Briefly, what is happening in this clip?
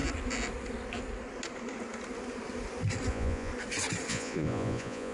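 Steady buzzing of many honeybees flying around open hives, with a few light knocks scattered through it.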